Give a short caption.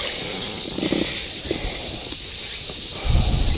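Water sloshing and small splashes around a float tube as a large black bass is played on a fly rod.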